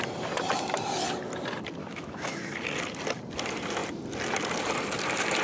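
Plastic clicking and rattling of a Bruder CAT toy excavator being worked by hand in wet sand and shallow water, many short clicks over steady outdoor noise.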